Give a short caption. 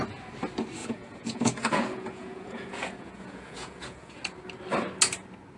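Scattered clicks and knocks of a power cable's plug being handled and pushed into an AC outlet, with the cable brushing and rattling in between.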